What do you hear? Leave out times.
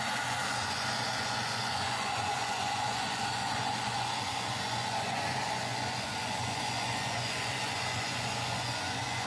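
Handheld hair dryer blowing steadily on a dog's thick, fluffy coat.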